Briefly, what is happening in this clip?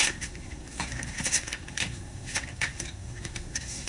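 Cardboard and plastic packaging handled and opened by hand.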